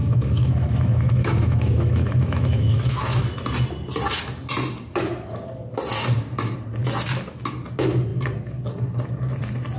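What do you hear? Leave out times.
A metal slotted ladle stirs vermicelli and jaggery in an electric rice cooker's metal inner pot, scraping and clinking against the pot many times in an uneven rhythm. A steady low hum runs underneath.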